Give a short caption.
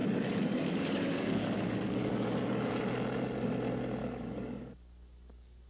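Light aircraft engine running loudly, as for a takeoff.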